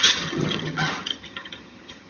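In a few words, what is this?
sheet metal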